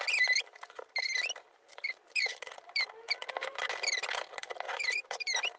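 Sped-up audio of Lego bricks being fitted together: a rapid patter of small plastic clicks mixed with short, high, chirping squeaks.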